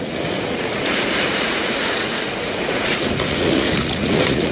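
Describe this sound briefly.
Skiing downhill: wind rushing over the microphone mixed with the hiss of skis sliding on snow.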